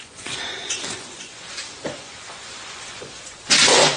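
Cardstock being handled on a craft mat, with faint paper rustles and a light tick, then a short loud knock near the end as the paper trimmer is moved aside.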